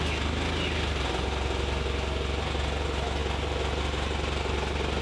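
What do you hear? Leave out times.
Tow vehicle's engine idling steadily behind the caravan, with three short sharp knocks at the hitch as the caravan is coupled on.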